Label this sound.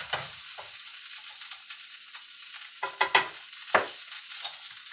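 utensil on bowl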